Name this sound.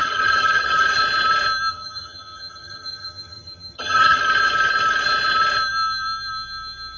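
telephone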